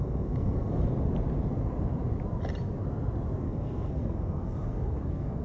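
Steady low rumbling roar of a large wedge tornado mixed with wind noise on the microphone, with a faint click about two and a half seconds in.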